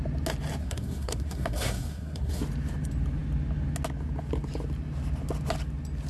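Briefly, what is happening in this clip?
Plastic packaging crinkling and rustling inside a cardboard box, with many scattered sharp clicks of handling, over a steady low hum.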